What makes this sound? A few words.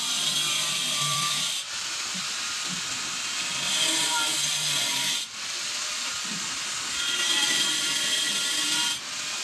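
rubber mallet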